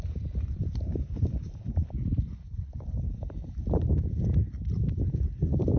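Footsteps crunching over dry grass and rooted-up soil in an irregular walking rhythm, with a low rumble of wind on the microphone.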